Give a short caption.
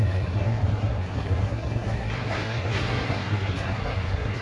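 A steady low rumble of background noise with no speech.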